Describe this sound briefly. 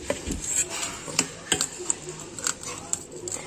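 Metal spoon tapping and scraping against a metal kadai and a steel bowl while pieces of fish in curry are lifted out, in light, irregular clinks.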